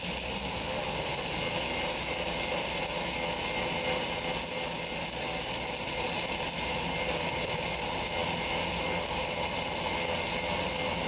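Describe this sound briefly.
Flux-cored wire-feed welding arc burning continuously as a 5/16 fillet bead is run on a steel gusset plate, a steady hiss with a low hum underneath.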